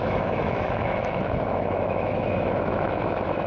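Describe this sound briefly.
Mil Mi-2 helicopter in flight, its twin turboshaft engines whining steadily over the rotor noise.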